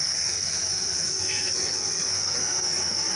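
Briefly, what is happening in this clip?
Insects chirring in one steady, high-pitched drone.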